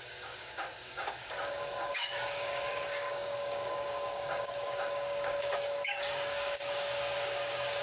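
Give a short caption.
Metal parts and hand tools clinking and knocking.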